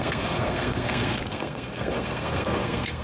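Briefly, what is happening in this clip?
Black fabric grill cover being pulled off a portable grill, rustling and swishing, with a few sharp clicks and knocks as it catches on the grill.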